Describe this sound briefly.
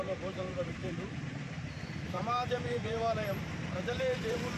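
A man speaking in Telugu, with a steady low rumble of street traffic behind.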